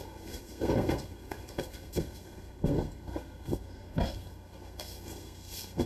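Pillows and bedding being set down and tossed onto a mattress close by: a series of soft thumps with fabric rustling, the sharpest thump a little past the middle.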